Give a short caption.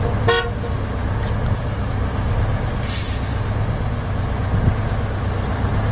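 The Detroit Diesel 8V71, a two-stroke V8 with a vertical exhaust, in a 1978 American LaFrance tiller ladder truck, running as the truck drives past.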